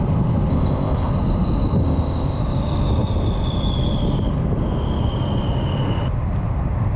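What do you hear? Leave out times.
Wind rushing over the handlebar camera's microphone, with tyre and road noise from a bicycle moving at speed through a street.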